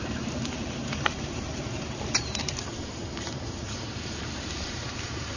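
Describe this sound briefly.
Steady sizzling hiss broken by irregular sharp pops and crackles, from whole chickens and vegetables roasting on hooks around a wood-fired metal barrel.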